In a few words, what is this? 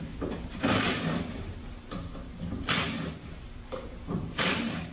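cordless driver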